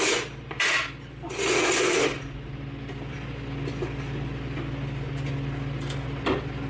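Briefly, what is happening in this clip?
A steady low hum, with a few faint scattered clicks and taps as the hood's hinge bolts are worked on.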